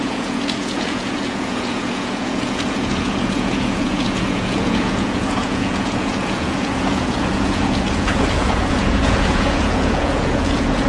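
Steady hiss of light rain on wet pavement, with an electric bus approaching on the wet road and pulling up close. Its low rumble builds over the last several seconds.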